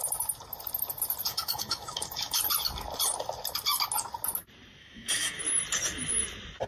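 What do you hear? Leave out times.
A string of separate animal calls.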